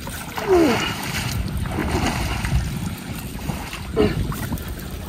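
Shallow marsh water sloshing around a wading angler as he works and sets into a fish, with wind rumbling on the microphone. Two short calls whose pitch falls cut through, one about a second in and one near four seconds.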